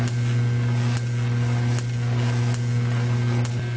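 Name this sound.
Jacob's ladder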